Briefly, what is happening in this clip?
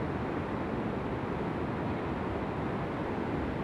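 Krimml Waterfalls, a high alpine waterfall and its whitewater river: a loud, steady rush of falling and churning water that holds without a break.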